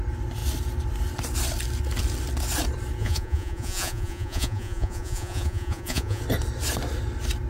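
Stiff old cardboard baseball cards (1981 Topps) being slid off a small stack and flipped one at a time in the hand, giving soft scattered scrapes and light clicks over a steady low room hum.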